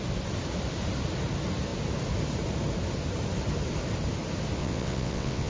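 Ceunant Mawr waterfall on the Afon Arddu plunging into its pool: a steady, unbroken rush of falling water.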